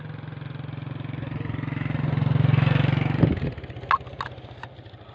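A small motor engine running steadily, growing louder over about three seconds and then dropping away suddenly. A few short sharp clicks follow near the end.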